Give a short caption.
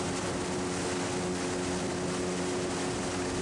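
Outboard motor of a coaching launch running steadily at cruising speed, over a hiss of water and wind.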